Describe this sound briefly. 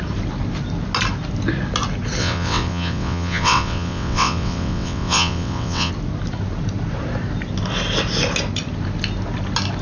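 Close-up eating sounds: chewing a mouthful of misua noodle soup with vegetables, with sharp clinks of a metal fork and spoon against the plate scattered throughout.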